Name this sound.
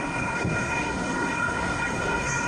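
train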